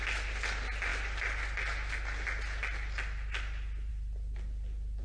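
Applause from a small group, with sharp individual claps standing out about three a second, dying away about three and a half seconds in to leave a steady low hum.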